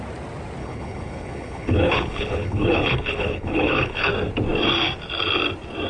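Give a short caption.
A razor-blade paint scraper scraping flaking old finish off a wooden dresser top.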